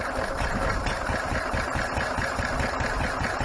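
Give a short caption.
1943 Lister D-type single-cylinder stationary engine running steadily with rapid, even exhaust beats, belt-driving a grinding mill that is milling wheat into flour.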